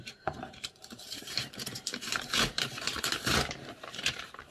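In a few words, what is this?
paper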